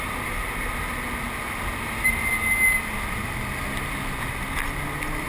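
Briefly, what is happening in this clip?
Steady wind and rolling rumble from riding fast over pavement, with a few short clicks.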